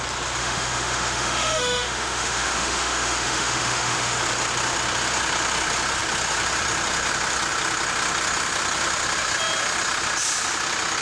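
Fire engine's diesel engine running as the pumper rolls slowly past up close; its low engine hum fades as it goes by. A short air hiss comes near the end.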